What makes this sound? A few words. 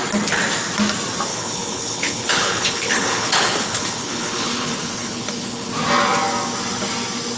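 workshop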